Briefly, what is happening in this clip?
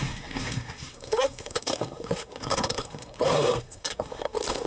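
Cardboard shipping box being opened by hand: irregular scraping and scratching at the packing tape, tape tearing and cardboard flaps rubbing, with scattered knocks as the box is turned and handled.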